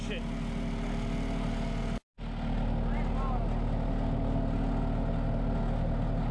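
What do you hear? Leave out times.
Skid steer loader's engine running steadily under load while the machine drives, carrying a tank on its front.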